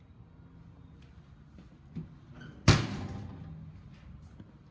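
The steel oven door of a Vulcan commercial gas range slammed shut about halfway through: one loud metallic bang that rings away over about a second, with a smaller knock just before it.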